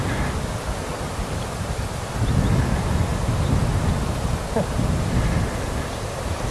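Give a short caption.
Wind buffeting the microphone outdoors, a low noise that rises and falls in gusts.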